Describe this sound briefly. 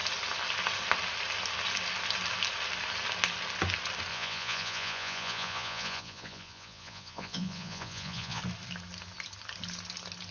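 Marinated chicken pieces deep-frying in hot oil in a kadhai.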